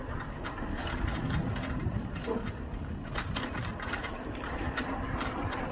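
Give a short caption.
Mountain bike coasting downhill on cracked concrete: wind rumbling on the microphone, with the bike rattling and clicking over bumps.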